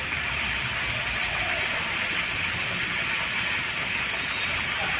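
Steady rush of falling water, a garden pond's rock waterfall running.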